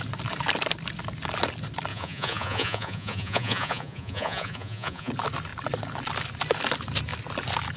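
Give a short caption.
Hands squeezing and crumbling wet sand-cement lumps in a plastic basin of water: continuous sloshing and squelching, thick with small crackles, as handfuls break apart and drop back into the water.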